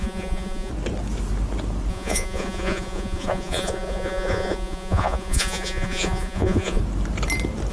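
Close-miked chewing and mouth sounds with scattered small clicks and smacks; about three and a half seconds in, a sip from a mug.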